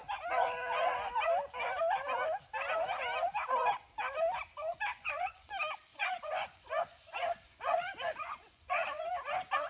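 A pack of beagles baying together as they run a rabbit's scent trail, many voices overlapping.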